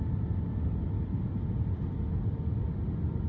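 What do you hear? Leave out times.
Airbus A320 cabin noise on final approach with the flaps extended: a steady low rumble of engines and airflow, with a few faint steady tones above it.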